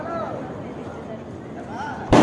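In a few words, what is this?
firecracker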